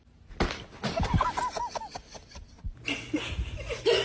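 People laughing in short spurts off camera. About two and a half seconds in, a steady low hum comes in under more laughter.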